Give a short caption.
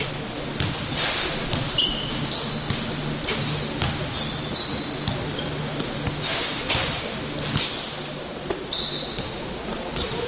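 Basketballs bouncing on a hardwood gym floor at irregular intervals, with short high sneaker squeaks and a steady low hum underneath.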